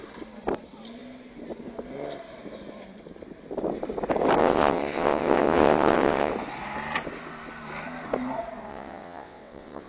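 Mitsubishi Pajero off-road 4x4 engine revving up and down, its pitch rising and falling. About three and a half seconds in comes a loud, rough surge of noise that lasts some three seconds, then the engine drops back to uneven revving.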